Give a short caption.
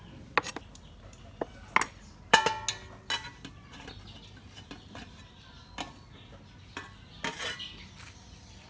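A knife on a wooden chopping board and a clay mortar and pestle being handled: a string of scattered light knocks and taps.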